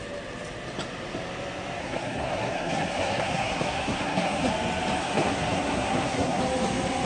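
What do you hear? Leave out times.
Sydney Trains Waratah A-set electric train departing, its traction motors whining and rising steadily in pitch as it gathers speed.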